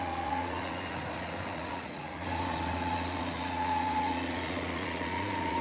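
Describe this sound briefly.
The diesel engine of a snow-clearing motor grader runs steadily as it works snow.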